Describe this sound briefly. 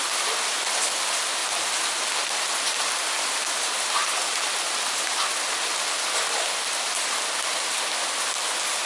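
Light rain falling: a steady, even hiss with many small, separate drop ticks scattered through it.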